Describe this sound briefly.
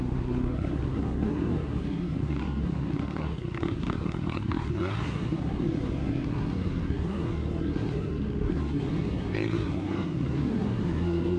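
ATV engine running while riding, its pitch rising and falling with the throttle, with some rattling over rough ground.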